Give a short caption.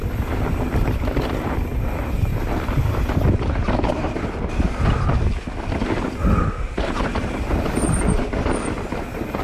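Mountain bike ridden fast down a dirt trail: wind buffeting the microphone over tyres rolling on dirt, with frequent short knocks and rattles from the bike over bumps.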